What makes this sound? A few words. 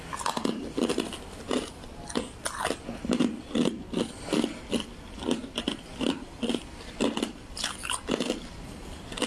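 ice chewing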